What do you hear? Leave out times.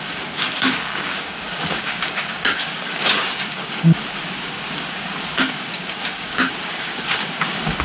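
Bobcat 751 skid-steer loader's diesel engine running steadily.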